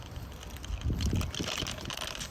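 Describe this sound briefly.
Irregular clicks, knocks and rustling of a phone being handled and fitted into a mount, right against its microphone.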